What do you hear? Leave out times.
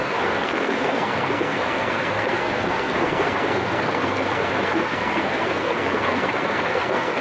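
Rocky forest stream flowing over small cascades between boulders: a steady, even rush and splash of water.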